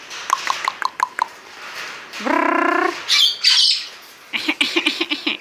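Yellow-naped amazon parrots calling: a quick run of sharp clicks, then a short pitched squawk about two seconds in, followed by two harsh high screeches and a fast stuttering call of about eight pulses a second near the end.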